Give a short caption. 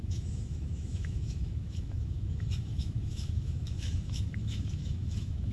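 Dry leaf litter crackling and rustling in short irregular bursts as a white-tailed deer walks through it, over a steady low rumble of wind on the microphone.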